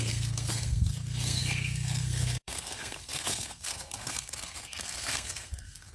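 A low steady rumble with a couple of knocks cuts off suddenly about two seconds in. After it, dry leaf litter crackles and rustles in short clicks as a hand picks small bolete mushrooms from among the leaves and trims them with a knife.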